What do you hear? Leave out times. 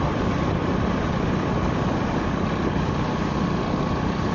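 Motorcycle engine running steadily while riding, with wind rushing over the microphone and road noise.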